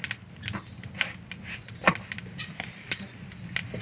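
A few scattered light clicks and taps from hands and aluminium utensils while making roti at a clay stove. The loudest tap comes about two seconds in.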